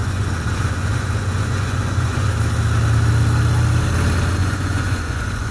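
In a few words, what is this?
motorcycle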